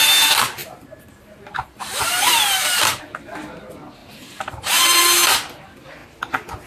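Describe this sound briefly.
Cordless electric screwdriver driving screws into an electric unicycle's battery mount.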